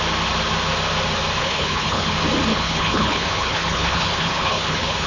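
A car engine idling steadily: an even, unchanging hum.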